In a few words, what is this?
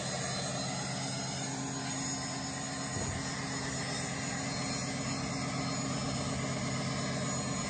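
diesel engine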